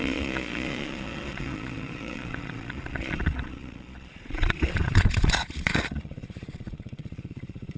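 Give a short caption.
Kawasaki KX450F single-cylinder four-stroke motocross engine running, its revs rising and falling with the throttle.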